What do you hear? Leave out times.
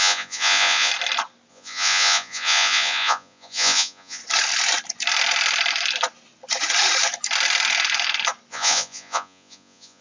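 Rotary dial of a vintage desk telephone being dialled.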